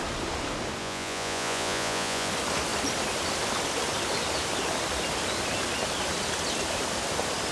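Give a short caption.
Waterfall and rocky stream rushing.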